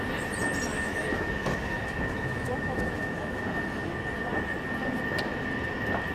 recorded some transportation devices while waiting for a train arrival.
Berlin, Germany, 20 February 2011